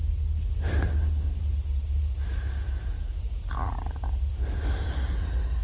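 Metal forks scraping and clinking on ceramic plates as spaghetti is twirled: a clink about half a second in, then a few short squeaky scrapes, over a low steady hum.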